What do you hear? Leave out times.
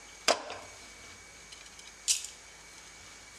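Loose uncooked rice grains swept by hand across a wooden board and dropped into an aluminium pot: three short rattles.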